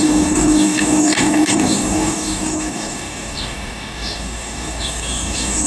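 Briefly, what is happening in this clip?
Milling machine spindle turning slowly under power, driving a spiral-flute machine tap to cut an M5 thread: a low steady hum with a faint high whine and small repeated chirps.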